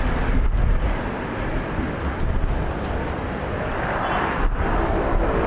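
Distant jet engines of an Ilyushin Il-76TD (four Soloviev D-30KP turbofans) running, a steady low rumble with a faint whine over it in the middle.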